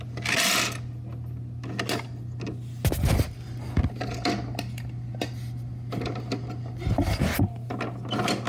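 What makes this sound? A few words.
toy truck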